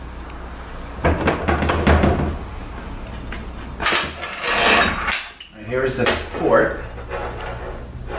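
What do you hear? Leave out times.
Metal parts scraping and clanking inside an aluminium automatic-transmission case as a stuck gear assembly is worked loose and pulled out by hand. The noise comes in bursts.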